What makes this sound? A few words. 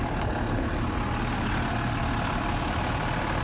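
truck engine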